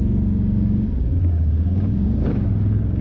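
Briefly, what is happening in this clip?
ATV engine running under throttle while riding a trail, its pitch rising and falling again and again as the rider gets on and off the gas.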